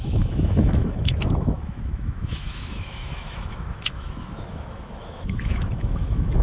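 Strong gusty wind buffeting the microphone in a low rumble, with a few short sharp clicks.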